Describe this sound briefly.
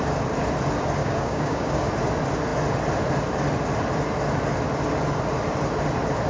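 BNSF GE C44-9W diesel-electric locomotive's engine running close by with a steady, deep drone that does not change.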